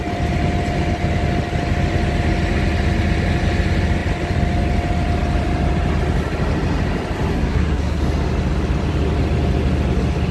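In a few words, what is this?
boat engine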